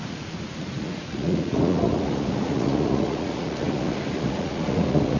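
Thunder rolling from a nearby lightning strike: a low rumble begins about one and a half seconds in, swells for about four seconds and stops abruptly near the end, over a steady hiss.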